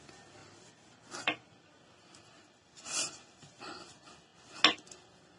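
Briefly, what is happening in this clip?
Wooden rolling pin and hands working a ball of paratha dough on a smooth counter: faint rubbing and about half a dozen soft, scattered knocks as the pin and hands touch down.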